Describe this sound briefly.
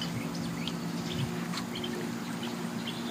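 Ducks quacking a few times in short calls.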